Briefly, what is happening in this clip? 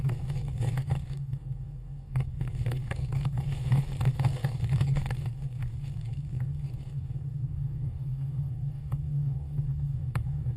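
Car engine and road noise heard from inside the cabin.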